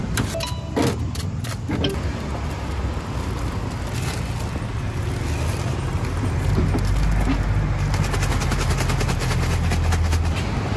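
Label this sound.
street traffic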